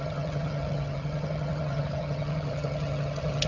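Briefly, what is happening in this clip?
Pickup truck engine idling steadily while the tyre rolls slowly through thick mouse trap glue, with scattered crackling clicks as the glue stretches into strings and tears off the asphalt.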